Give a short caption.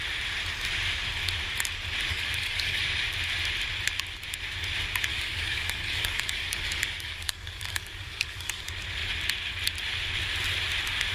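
Wind buffeting and wet-road tyre spray heard from the GoPro mounted on a Yamaha T-Max 530 scooter riding in heavy rain, with raindrops ticking against the camera housing.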